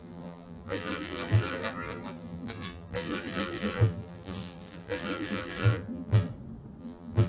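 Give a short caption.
Industrial lockstitch sewing machine stitching padded coat fabric in about six short runs with pauses between, most runs ending in a low thump as the machine stops.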